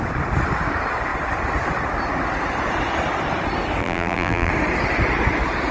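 Steady road traffic noise from a highway, a continuous rush of passing cars with no single vehicle standing out.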